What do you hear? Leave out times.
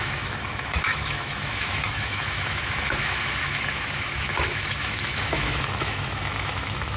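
Chicken skewers sizzling as they fry in oil in a pan.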